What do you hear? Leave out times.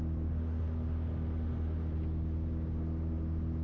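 Motorboat engine running steadily with a low hum.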